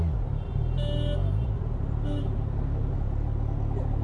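Kawasaki Z1000SX's inline-four engine running at low speed in dense, slow street traffic, a steady low rumble. Vehicle horns honk briefly twice, about a second in and again a little after two seconds.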